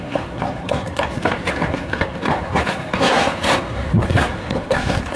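Running footsteps on brick pavement: a string of quick, uneven steps, with a brief scuff a little past the middle and two dull thumps soon after.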